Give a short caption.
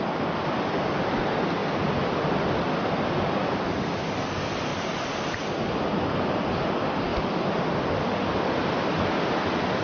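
A steady rushing noise throughout.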